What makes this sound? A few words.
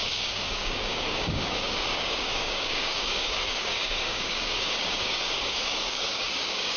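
firework fountain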